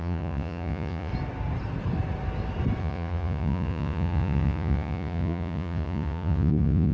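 Boeing 737 airliner's jet engines running, a steady rumble with faint whining tones, louder near the end, with wind buffeting the microphone.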